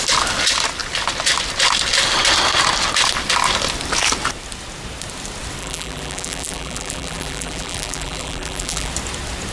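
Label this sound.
campfire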